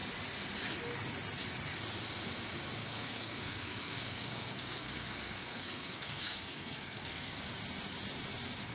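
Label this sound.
spray gun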